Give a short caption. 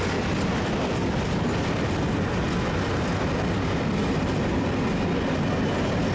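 A train running on rails, its wheels clattering steadily over the rail joints with a continuous, even running noise.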